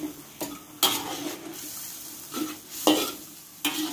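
Metal spatula stirring chicken pieces around a wok, with several sharp scrapes and clacks against the pan, the loudest about three seconds in. A faint bubbling of the boiling soy-ginger broth runs beneath.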